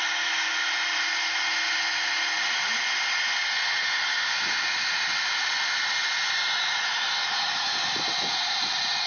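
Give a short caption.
CNC router spindle running at high speed while its bit mills isolation traces into a copper-clad PCB board: a steady high-pitched whine.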